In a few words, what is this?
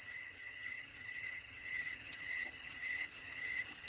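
cricket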